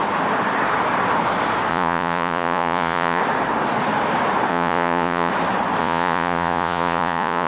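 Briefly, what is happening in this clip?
Steady, dense city road traffic: a continuous wash of tyre and engine noise.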